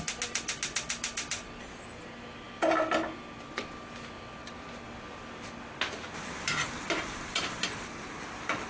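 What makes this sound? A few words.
steak sizzling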